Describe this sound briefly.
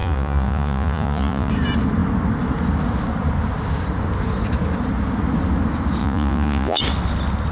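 A golf driver striking a teed-up ball.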